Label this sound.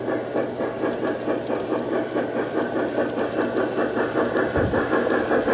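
model train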